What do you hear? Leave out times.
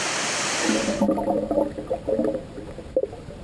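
Steady rushing of the Skradinski buk waterfalls on the Krka River, heard at the water's surface.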